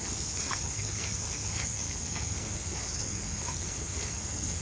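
Low wind rumble on the microphone and a steady high-pitched hiss, with faint water sounds from a yellow Labrador retriever paddling across a pond.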